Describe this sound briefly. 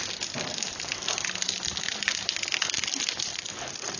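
Heavy rain falling on an open umbrella held overhead: a steady hiss of dense, fast drop hits.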